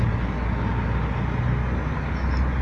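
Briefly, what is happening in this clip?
Rook's wings flapping and feathers rustling in short bursts.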